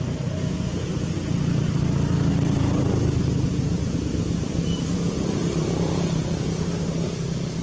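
A motor engine running steadily off-camera, a low hum that swells a little about one and a half seconds in and eases off near the end.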